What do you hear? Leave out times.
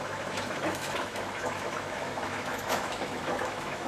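Aluvadi slices deep-frying in hot oil in a steel kadai: a steady sizzle with a few sharp pops and clicks as a wire skimmer turns them over.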